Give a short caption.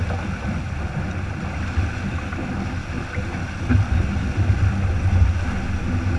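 Wind buffeting the camera microphone over water rushing along the hull of a sailboat moving fast while heeled, a steady low rumble with a hiss of spray.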